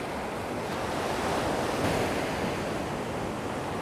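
Ocean surf breaking and washing up the beach: a steady rush of water that swells a little about two seconds in.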